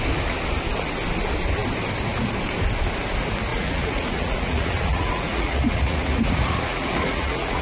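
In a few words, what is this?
insects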